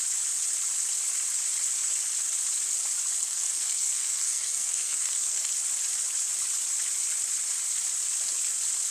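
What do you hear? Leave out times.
Steady rain falling: an even, high hiss that does not let up.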